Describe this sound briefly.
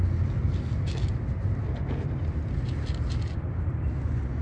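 A cat crunching dry kibble, a few short crisp crunches at irregular intervals, over a steady low rumble of city traffic.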